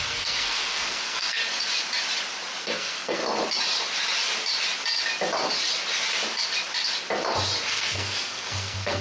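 Metal spatula scraping and clinking against a Chinese wok as strips of burdock root are stirred, over a steady sizzle of sweet-vinegar sauce reducing to a glaze on high heat. A few low knocks come near the end.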